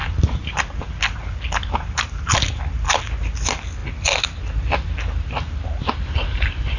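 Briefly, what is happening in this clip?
Close-miked eating: crunchy bites into a raw spring onion and chewing.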